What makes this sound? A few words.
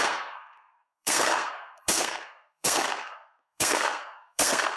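pistol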